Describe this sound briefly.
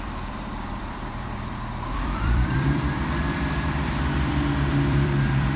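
Class 170 Turbostar diesel multiple unit idling at the platform.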